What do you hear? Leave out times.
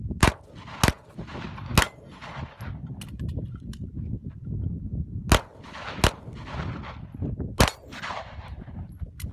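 Handgun fired in a timed string: about two dozen sharp shots, many in quick pairs and runs.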